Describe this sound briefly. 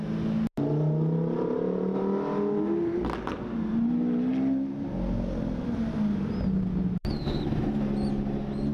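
Supercar engines accelerating in a run of short cuts, each rising in pitch as the car pulls away, one of them a Lamborghini Diablo's V12 held in a long steady climb.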